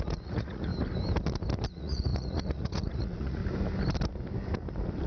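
Wind buffeting the microphone on a small motorboat running across choppy lake water, with the boat's motor running underneath and scattered sharp knocks.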